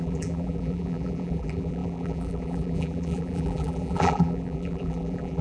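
Chef's knife cutting cucumber on a plastic cutting board: faint scraping and small ticks, with one sharp knock of the blade on the board about three and a half seconds in.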